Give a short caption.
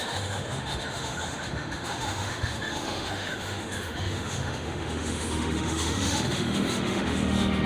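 A colony of bats squeaking and chittering inside a rock cave, a steady mass of high chirps.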